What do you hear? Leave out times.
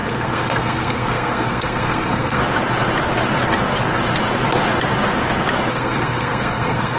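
Hand pump of a brake pressure bleeder being worked to pressurise the brake fluid reservoir, with scattered sharp clicks and knocks at irregular intervals over steady background noise.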